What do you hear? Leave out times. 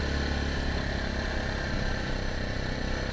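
Yamaha Grizzly 660 ATV's single-cylinder four-stroke engine running steadily at low, even revs.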